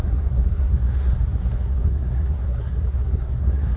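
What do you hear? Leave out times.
Steady low rumble of city road traffic and engines.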